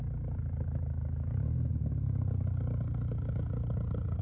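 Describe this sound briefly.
Triumph Spitfire's four-cylinder engine through a quad-tip exhaust, starting up and settling to a steady idle.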